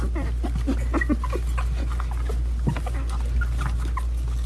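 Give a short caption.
Young Havanese puppies, about two weeks old, whimpering in short high squeaks. The squeaks come in several brief bouts.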